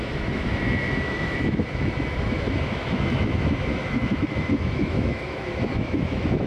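Boeing 737 Classic's CFM56-3 turbofan engines running loud and steady: a dense rumble with a high whine held over it.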